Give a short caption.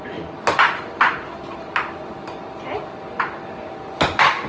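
Plastic air hockey puck clacking off the mallets and table rails in quick, irregular volleys during a rally, over the steady hum of the table's air blower.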